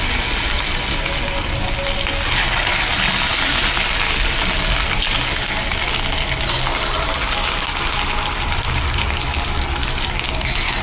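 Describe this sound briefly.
Potato-and-rice batter pakoras frying in hot oil in an aluminium kadai.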